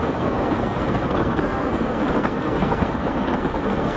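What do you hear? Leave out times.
Onboard sound of a radio-controlled car driving.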